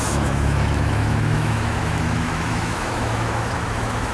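Motor vehicle engine running with a low, steady hum, over the noise of street traffic. The hum is strongest in the first couple of seconds.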